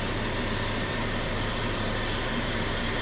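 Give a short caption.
Heavy diesel earthmoving machinery, such as a bulldozer or dump truck, running steadily with a constant engine drone and a thin steady whine above it.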